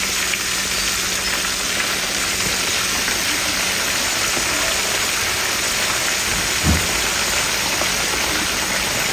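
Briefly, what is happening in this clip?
Breaded fish fillets deep-frying in hot oil in a cast-iron skillet: a steady, crackling sizzle.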